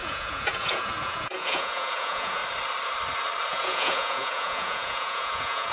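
Steam hissing steadily and loudly from a miniature saddle-tank steam locomotive standing on the track, with a brief dip about a second in.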